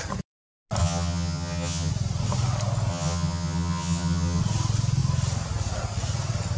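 Outdoor ambience: a steady low hum with faint high chirps repeating about every two thirds of a second. The sound drops out for about half a second, half a second in.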